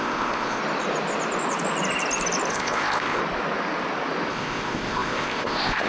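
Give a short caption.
River water lapping and splashing close by, with a handful of short, sharp splashes and knocks scattered through.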